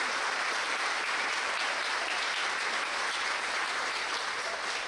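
Audience applauding: dense, even clapping that begins to thin out near the end.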